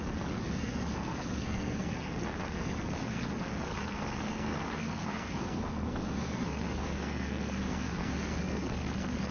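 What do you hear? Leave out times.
A Class M2c diesel locomotive hauling a passenger train at speed, with a steady engine drone and wheel-on-rail noise.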